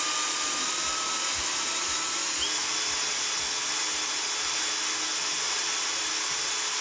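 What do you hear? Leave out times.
Small electric motor spinning the encoder disk, with a high, hissy whine.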